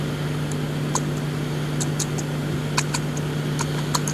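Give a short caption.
Typing on a computer keyboard.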